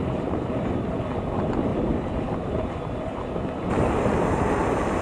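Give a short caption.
Wind rushing over the microphone, with road noise, while riding a Carrera Vulcan electric bike.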